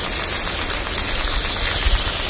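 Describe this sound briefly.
Eggs frying in a pan on a small wood-burning camp stove.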